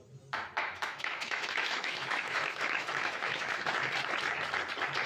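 Audience applauding: many people clapping, starting suddenly under half a second in and keeping up a steady, dense clatter.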